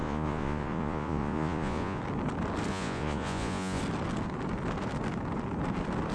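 Strong wind rushing and buffeting over a phone's microphone while it moves along, a loud, steady rush with no break.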